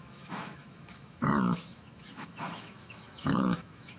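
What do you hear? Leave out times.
Common warthog grunting as it feeds.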